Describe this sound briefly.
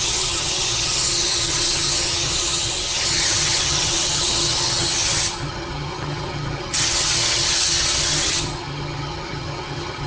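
Gravity-feed spray gun hissing as it sprays silver lacquer base coat.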